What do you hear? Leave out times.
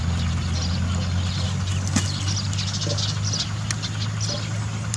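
Outdoor ambience: a steady low drone like a distant engine, under many short high-pitched chirps scattered throughout.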